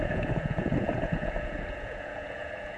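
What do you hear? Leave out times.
Muffled underwater sound of a swimming pool heard through a camera's waterproof housing: a steady hum with several held tones, with irregular bursts of bubbling and splashing from a small child kicking and paddling.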